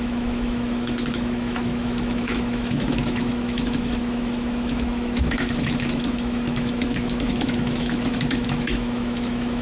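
Typing on a computer keyboard: irregular key clicks, some in quick runs, that stop about nine seconds in, over a steady low hum.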